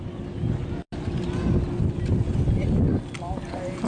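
Wind buffeting the microphone: a rough low rumble, with a faint steady hum in the middle and a brief complete dropout about a second in.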